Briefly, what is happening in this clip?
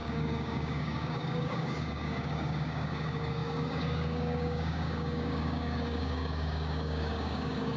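Kobelco SK200 hydraulic excavator's diesel engine running steadily under load as it digs and swings.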